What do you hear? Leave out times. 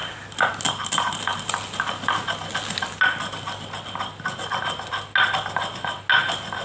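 Stone pestle crushing and grinding peppercorns on a flat stone mortar (Indonesian ulekan and cobek): irregular sharp knocks and gritty scraping strokes of stone on stone.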